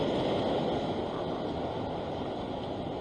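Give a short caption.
Ocean surf breaking and washing over a rock ledge.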